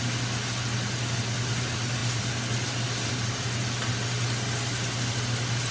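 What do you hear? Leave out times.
Steady hum of a kitchen exhaust fan over the soft sizzle of oxtails simmering in sauce in a wide pan.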